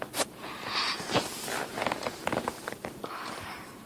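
Handling noise: rustling and a string of sharp clicks and knocks as the camera is moved.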